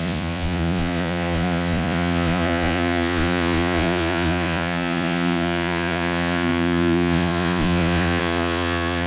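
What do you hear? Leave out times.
Toyota 4Runner's 2.4-litre naturally aspirated diesel engine revving under load as the truck climbs up out of a mud hole, its pitch rising and falling again and again. It grows louder as the truck drives close past.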